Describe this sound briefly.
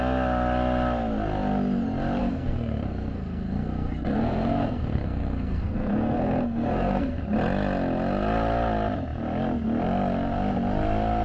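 Several off-road racing engines, ATVs and motocross bikes, revving hard on the track. Their pitch climbs and drops again and again with throttle and gear changes, overlapping one another.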